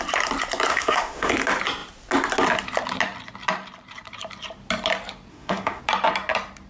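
A spoon stirring a thick, creamy dressing in a glass bowl, clinking and scraping irregularly against the glass, with a brief lull about halfway through.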